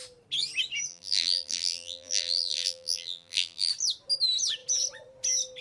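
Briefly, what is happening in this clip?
Oriental magpie-robin singing: a fast, varied string of clear whistles, sweeps and trills, broken by a few short pauses.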